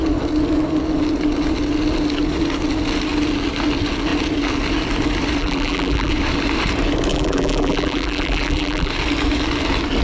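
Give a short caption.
Bicycle riding, heard from a camera on the bike: tyres rolling and wind rumbling on the microphone, with a steady low hum throughout.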